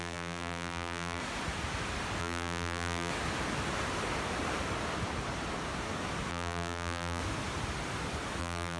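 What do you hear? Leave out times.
Ocean surf washing in over rocks.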